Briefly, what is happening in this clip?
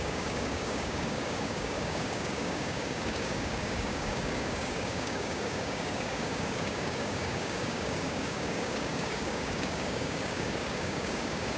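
Small mountain river rushing steadily over rocks, a continuous water noise.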